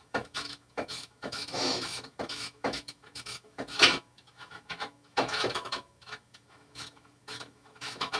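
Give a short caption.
Wrench working on the motorcycle's exhaust mounting bolts.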